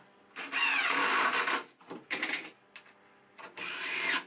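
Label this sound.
drill-driver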